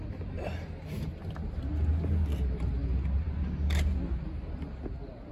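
Camera shutters clicking now and then, with one sharp click about three and a half seconds in, over a low steady rumble.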